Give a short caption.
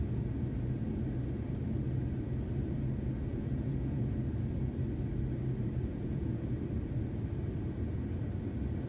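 Steady low rumble of tyres and engine heard inside the cabin of a car driving along a road.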